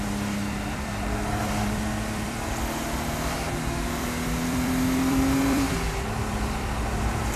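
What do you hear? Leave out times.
Stage 3 Audi S4's engine and exhaust under hard acceleration on track.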